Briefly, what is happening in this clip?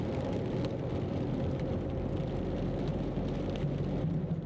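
Steady engine and tyre noise heard from inside a car driving on a wet street, with a few faint taps of raindrops on the windscreen.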